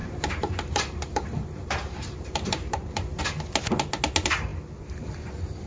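Stew being tipped and scraped out of a plastic bowl into a stainless steel dog bowl: a run of irregular sharp clicks and taps that stops about three-quarters of the way through, over a low steady hum.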